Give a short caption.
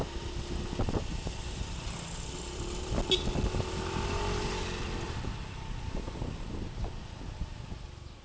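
Motor scooter engine running on the move, its note rising and falling a little with the throttle, under heavy wind buffeting on the microphone.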